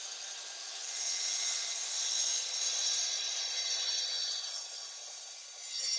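Festool Kapex sliding mitre saw running with a motor whine and cutting through a wooden part, loudest about half a second in as the blade goes through the wood, swelling again briefly near the end before the saw cuts off.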